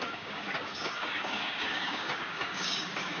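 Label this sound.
train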